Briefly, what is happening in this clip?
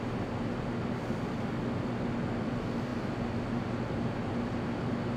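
Steady air noise with a low hum, from room fans running.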